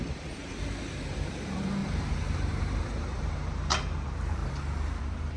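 Low, steady rumble of a car engine and street traffic, with one sharp click a little past the middle.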